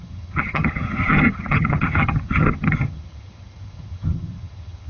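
Knocks and clattering on the hull of an aluminium jon boat as someone moves about and shifts his weight in it. There are two sharp clicks near the start, then a run of bumps for a couple of seconds, then it goes quieter.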